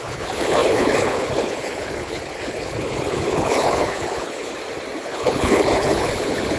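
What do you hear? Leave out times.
Sea waves breaking and washing over shoreline rocks.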